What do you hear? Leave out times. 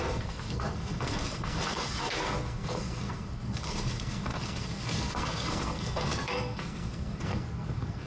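Scattered light knocks and taps with rustling as electrical cable is handled and fastened overhead from a ladder.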